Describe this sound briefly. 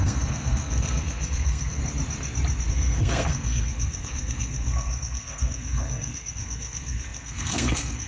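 A cricket chirring steadily in the background: a high, fast-pulsing trill over a low rumble. A few faint clicks and knocks break in.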